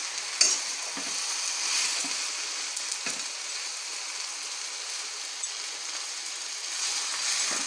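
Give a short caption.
Sunsunia saag (water clover greens) sizzling as it is stir-fried in a wok, with a metal spatula scraping and clinking against the pan.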